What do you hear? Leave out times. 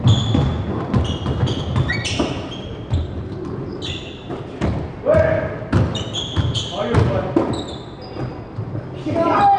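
Squash rally in an echoing court: the ball cracks off racquets and walls in irregular sharp strikes, and rubber-soled court shoes squeak on the wooden floor.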